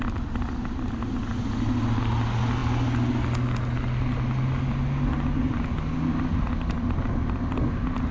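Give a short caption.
Wind buffeting and road noise on a camera riding on a moving bicycle, with scattered small clicks.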